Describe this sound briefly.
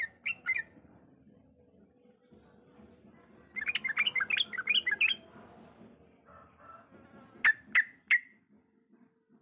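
Yellow-vented bulbul giving its chattering 'riwik' call.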